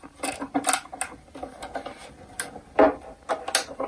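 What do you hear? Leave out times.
Strings being unwound and removed from a baroque violin: irregular clicks and ticks as the wooden pegs turn and the slack strings tap against the instrument. There are a few louder knocks, and a faint pitched ringing from the loose strings.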